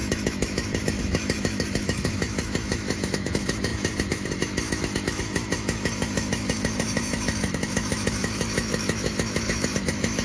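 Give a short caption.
Husqvarna 3120 two-stroke chainsaw mounted on a Granberg Alaskan mill, running steadily.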